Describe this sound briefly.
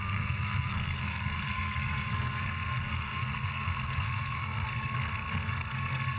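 IAME Leopard 125cc two-stroke kart engine running hard, heard on board.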